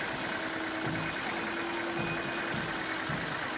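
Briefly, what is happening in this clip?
Vehicle engine idling steadily.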